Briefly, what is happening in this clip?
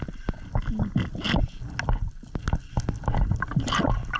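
Underwater sound picked up by a diving camera: a steady low water rumble with frequent sharp clicks and knocks.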